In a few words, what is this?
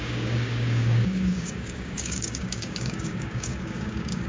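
wiring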